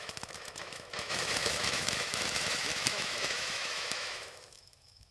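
Handheld sword-shaped fountain firework spraying sparks: a steady hiss with fine crackling. It fades out about four seconds in.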